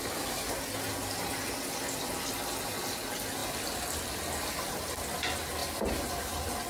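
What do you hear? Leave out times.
A steady rushing noise.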